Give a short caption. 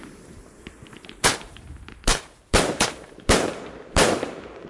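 Single-shot firework tubes firing.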